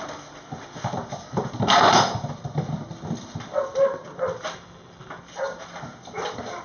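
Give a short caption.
Young mastiff puppies moving about on a hardwood floor: irregular paw clicks and scrabbling, with several louder scuffles.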